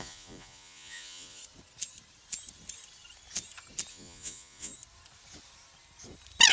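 Metal hand tools clinking and tapping on a motorcycle engine: one sharp knock at the start, then scattered light clicks about twice a second, and a brief squeak near the end.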